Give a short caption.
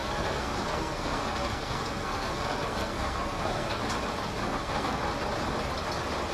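Heavy rain pouring steadily onto a paved car park and lawn, an even hiss with no thunder.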